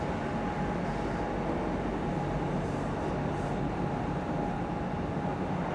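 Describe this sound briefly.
Kintetsu 5211-series motor car running at speed, heard from on board: a steady rumble of wheels and running gear on the rails.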